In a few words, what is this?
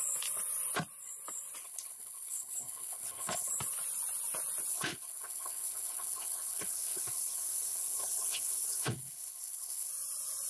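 knocking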